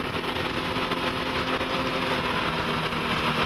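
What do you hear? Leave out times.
Twin Mercury 225 hp four-stroke outboard engines driving the boat under way.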